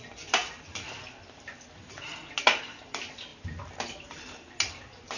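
Mutton curry simmering in a stainless-steel kadai, with a low bubbling haze and several sharp clinks of a ladle against the pan as the gravy is stirred, the loudest about two and a half seconds in.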